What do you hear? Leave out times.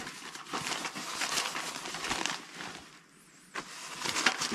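Camping gear being unpacked by hand: a nylon bag's straps and buckles handled and plastic wrapping rustling, with sharp clicks and knocks now and then.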